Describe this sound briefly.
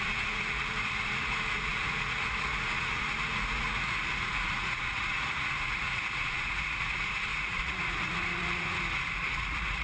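Wind rushing hard over the camera microphone on a Yamaha R1 at highway speed, a steady loud rush, with the bike's inline-four engine faintly beneath it, its note rising slowly in pitch at times.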